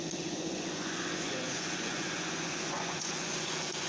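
Steady electrical hum of running welding machinery, broken by a few short sharp clicks from buttons being pressed on its control pendant.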